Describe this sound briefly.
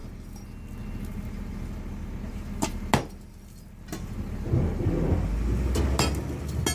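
Sledgehammer blows on a large concrete block, sharp strikes at irregular intervals.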